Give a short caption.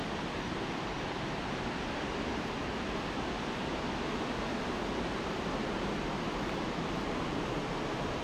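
A powerful waterfall: a steady, unbroken rush of heavily falling water.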